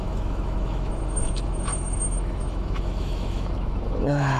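Vehicle engine running steadily with a low hum and a couple of faint clicks. Near the end comes a louder pitched sound that falls slightly.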